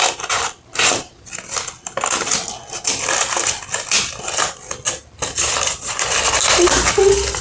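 Scissors snipping through folded paper in a run of short, irregular cuts, with paper rustling between them. A louder, brief burst of noise comes near the end.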